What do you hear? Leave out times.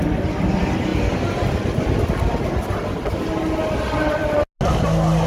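Outdoor racetrack paddock ambience: a steady mechanical hum of engines and machinery.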